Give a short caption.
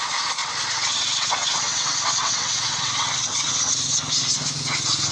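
Compressed-air spray gun with a red canister hissing steadily as it sprays a motorcycle's engine and chain during servicing, with a low hum underneath.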